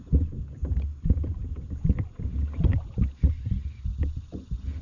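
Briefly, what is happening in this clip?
Irregular low thumps and knocks on a fishing kayak as the angler reels in a hooked fish on a bent rod.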